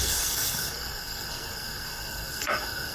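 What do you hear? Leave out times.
Dry bulgur poured from a bowl into a pot of hot liquid.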